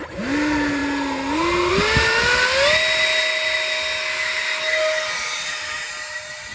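Electric ducted fan (70 mm, on a 4S LiPo) of an Art Tech MiG-15 RC jet spooling up: a whine that climbs in steps for about three seconds to full throttle, then holds steady and slowly fades as the jet flies away.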